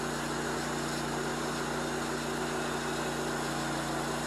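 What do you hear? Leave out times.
Vallee Sawmills Green Monster Wide bandsaw mill running steadily under load, its engine-driven band blade cutting lengthwise through a wide maple log.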